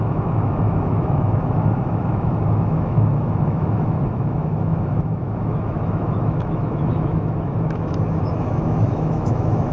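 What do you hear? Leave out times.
Airbus A330-200 jet airliner landing: steady jet engine noise on the approach.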